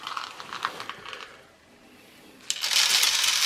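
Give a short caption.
Bird seed poured from a plastic bag into a tube feeder.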